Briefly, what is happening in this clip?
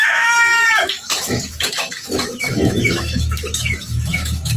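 Pigs eating chopped feed from a wet concrete trough, a steady scatter of small clicks and smacks.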